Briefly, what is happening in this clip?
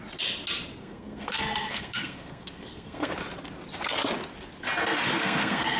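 Sheep bleating.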